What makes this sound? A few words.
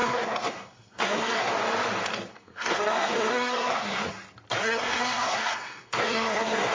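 stick blender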